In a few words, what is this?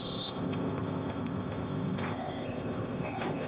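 train door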